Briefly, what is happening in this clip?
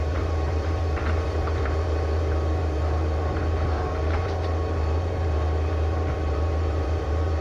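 John Deere 1025R compact tractor's three-cylinder diesel engine running steadily at a constant speed, with a strong low drone.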